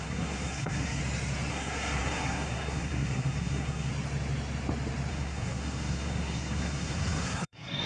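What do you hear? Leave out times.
Trailer truck's diesel engine running under way with steady road and wind noise, heard from inside the cab.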